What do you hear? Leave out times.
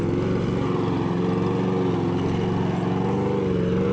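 Walk-behind gas lawn mower engine running steadily while cutting grass.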